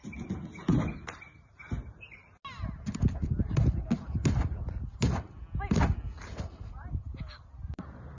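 Repeated thuds of a child landing flips on an inflatable air track mat, several in a row between about 0.5 and 6.5 seconds in, with brief voices between them.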